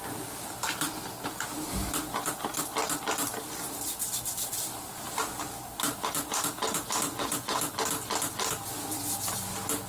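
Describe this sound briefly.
Fingertips scrubbing and massaging a lathered scalp through short sisterlocks: faint, irregular runs of soft clicks that come in two clusters.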